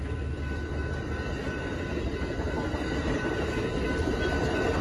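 Bilevel Amtrak passenger cars rolling past at a grade crossing: a steady rumble and rush of wheels on rail that grows a little louder toward the end, with faint steady high tones above it.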